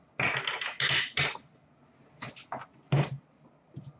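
Hands handling trading cards and tapping them down on a glass counter: a quick flurry of clicks and rustles in the first second and a half, then a few separate taps, the loudest just after three seconds in.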